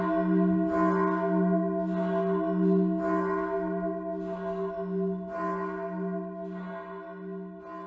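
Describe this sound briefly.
A large church bell tolling in a steady, even rhythm, each stroke ringing on into the next.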